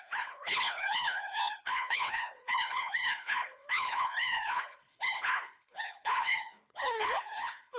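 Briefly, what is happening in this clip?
Two Chinese Crested dogs howling together: long, wavering, overlapping howls that slide up and down in pitch.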